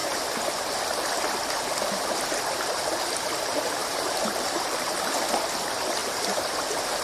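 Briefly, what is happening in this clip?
Shallow stream running over rocks and pebbles close by, a steady rush of water with fine splashing and gurgling.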